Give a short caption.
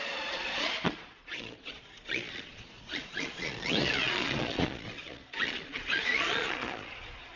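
Traxxas X-Maxx RC monster truck's brushless electric motor whining up and down in pitch as the throttle is worked, over the rush of its tyres on concrete.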